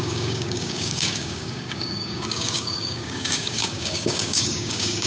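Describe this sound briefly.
Plastic and paper packaging crinkling and rustling as it is handled and torn open to unwrap die-cast toy cars.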